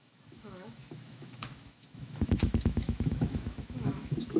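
Girls' voices making wordless sounds, with a fast, evenly pulsing rattle for about two seconds in the middle.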